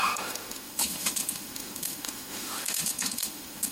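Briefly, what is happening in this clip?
Campfire of dry sticks burning, crackling quietly with sharp, irregular pops.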